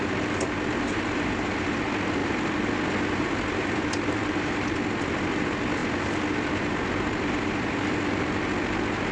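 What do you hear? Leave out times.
An airbrush air compressor runs with a steady hum.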